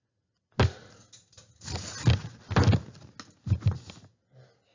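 A run of irregular knocks and clunks from hard parts being handled: one sharp knock about a second in, then several more over the next three seconds, stopping near the end.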